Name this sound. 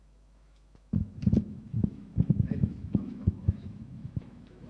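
microphone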